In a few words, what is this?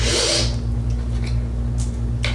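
makeup items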